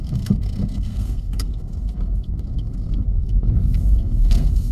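A car driving along a road, heard from inside the cabin: a steady low rumble of road and engine noise that grows a little louder in the second half, with a few small clicks.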